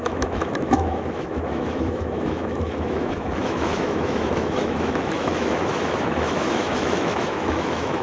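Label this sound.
wind noise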